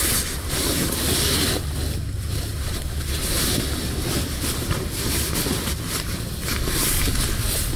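A Snugpak Jungle Bag sleeping bag rustling and swishing in a series of bursts as it is pulled out of its stuff sack and shaken open onto the mat, over a steady low rumble.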